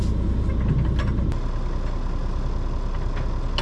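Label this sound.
truck engine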